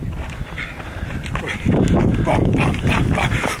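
A person's heavy, rough breathing after running uphill, louder and closer from about halfway in, with a laugh at the very end.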